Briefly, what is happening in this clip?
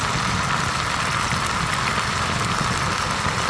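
Beef stroganoff in a cream sauce sizzling and simmering in a skillet over a wood fire.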